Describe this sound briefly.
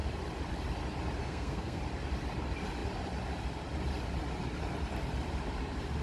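SM42 (6Dg) diesel shunting locomotive running with a steady low rumble that grows slowly louder.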